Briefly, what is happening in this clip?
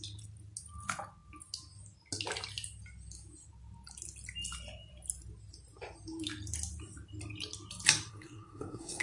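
Soaked wheat rava being scooped by hand into a steel mixer jar of tomato paste: soft, wet squishes and scattered faint clicks.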